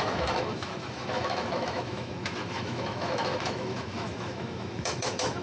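Metal tongs stirring and scraping in a steel sauté pan of simmering cream sauce, with three quick metallic clacks a little after four and a half seconds in and a louder clack just after.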